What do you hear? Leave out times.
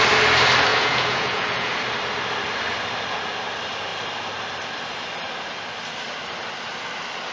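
Class 66 diesel-electric freight locomotive passing close by, hauling a container train.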